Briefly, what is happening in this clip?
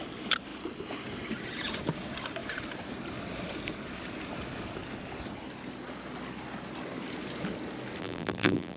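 Wind and small waves lapping steadily around a kayak, with wind on the microphone. A few sharp clicks stand out.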